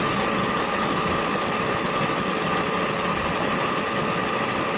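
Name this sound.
bandsaw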